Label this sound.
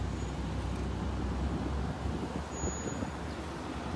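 road traffic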